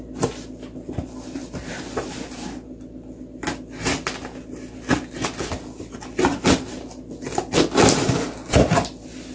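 Hands cutting and tearing open a shipping package: irregular small clicks, scrapes and rustles of cardboard and tape, with a sharper knock near the end.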